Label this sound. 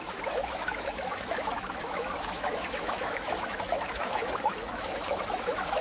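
water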